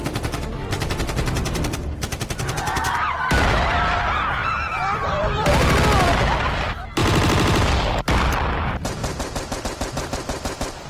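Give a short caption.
Automatic rifle fire from Kalashnikov-type rifles: long strings of rapid shots, almost without a break.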